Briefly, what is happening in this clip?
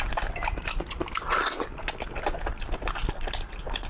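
Close-miked mouth sounds of eating braised soft-shelled turtle: sucking, slurping and chewing on the meat and skin, with many rapid smacking clicks.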